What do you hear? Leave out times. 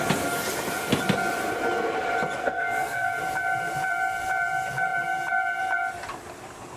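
Level-crossing warning bell ringing steadily while an electric train passes.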